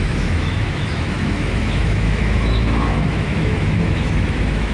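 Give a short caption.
Steady low outdoor rumble, heaviest in the bass and fluctuating slightly, with no distinct events.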